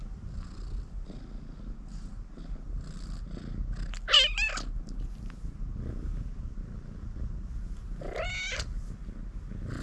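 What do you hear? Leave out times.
A kitten purring steadily.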